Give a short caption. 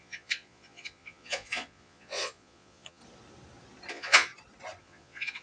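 Small plastic parts handled and fitted together by hand: faint, irregular clicks and taps, with a few louder bunches of clicking.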